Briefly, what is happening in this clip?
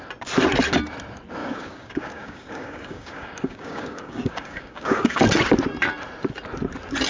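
Irregular knocks, scrapes and rustling from a shield-mounted camera during a sparring bout between gladiators, with blows landing on the shields and some voices in between.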